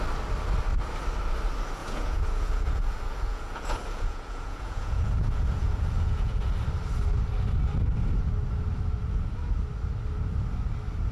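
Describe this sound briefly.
Hitachi Zaxis 330LC excavator's diesel engine and hydraulics working under load as it digs and swings a full bucket over a dump truck, with a steady whine over a deep rumble.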